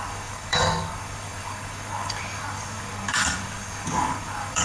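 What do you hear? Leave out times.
Metal spatula clinking against a black metal wok: four sharp clinks.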